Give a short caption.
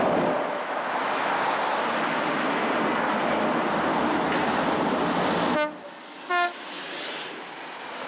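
High Speed Train with Class 43 diesel power cars passing close by at speed: steady engine and wheel noise.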